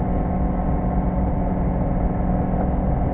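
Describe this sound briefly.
Flight Design CTSW's Rotax four-cylinder engine and propeller running steadily at low power, heard from inside the cockpit.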